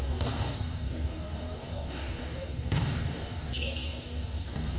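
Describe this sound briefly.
A volleyball being hit and bouncing during play in a large sports hall: a few sharp hits.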